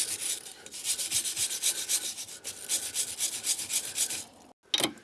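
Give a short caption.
Hand wire brush scrubbing the rusty outer face of a van's rear brake drum in rapid back-and-forth strokes.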